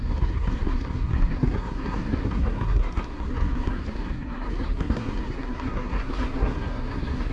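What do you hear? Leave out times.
Mountain bike rolling fast down a dirt singletrack: wind buffeting the camera's microphone, with tyres crunching over dirt and gravel and the bike rattling over bumps.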